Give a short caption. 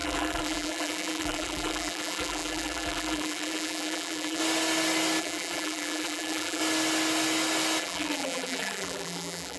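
NutriBullet personal blender blending egg replacer with warm water. After a couple of sharp clicks.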